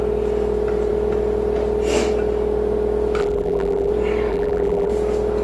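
Spatula scraping sticky bread dough out of a glass bowl: a few faint scrapes and light taps, one a little louder about two seconds in, over a steady hum.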